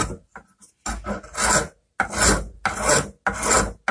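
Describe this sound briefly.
Coarse wood rasp filing the wooden handle of a small ball peen hammer clamped in a vise.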